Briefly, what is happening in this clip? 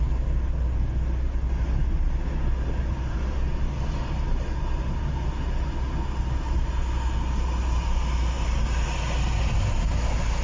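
Steady low road rumble of a car driving, heard from inside the car.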